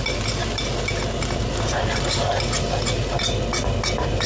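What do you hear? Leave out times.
Wooden spoon stirring a tomato sauce in a frying pan: scrapes and clicks of the spoon against the pan over a steady sizzle of the sauce frying.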